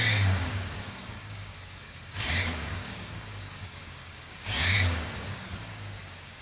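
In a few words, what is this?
car engine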